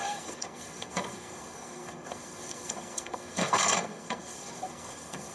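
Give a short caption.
Paper towel wiping the glass inside a microwave door: soft, scattered rubbing strokes.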